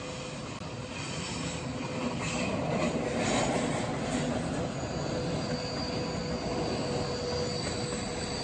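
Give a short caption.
Train rolling past on the rails, a steady rumble with squealing wheels.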